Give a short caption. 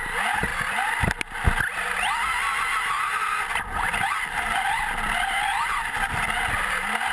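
Traxxas Slash 4x4 electric RC truck on a 2S LiPo, heard through its own onboard camera: the motor's whine rises and falls over and over with the throttle, over a steady noise of tyres on dirt. Sharp knocks come now and then from bumps and landings.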